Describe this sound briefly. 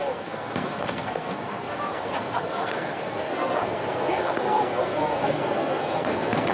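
Aerial firework shells bursting, a series of bangs at irregular intervals, with spectators talking nearby.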